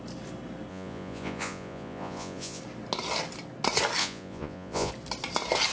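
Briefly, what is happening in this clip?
A utensil scraping and clinking against a stainless steel mixing bowl while stirring batter-coated cauliflower.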